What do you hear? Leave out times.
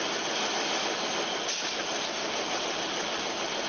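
Fameccanica FNL sanitary napkin production line running steadily: a loud, even machine din with a thin high whine throughout and occasional faint ticks.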